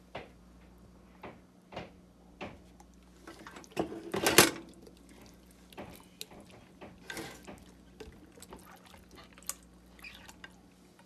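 Hands rubbing butter spread over a raw whole chicken in a glass baking dish: scattered soft, wet squishing and slapping of skin, with one louder burst about three and a half seconds in.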